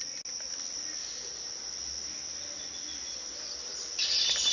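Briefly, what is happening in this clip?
Insects chirring steadily in the background with a constant high-pitched tone.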